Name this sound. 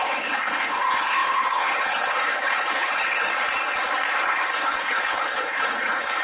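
applause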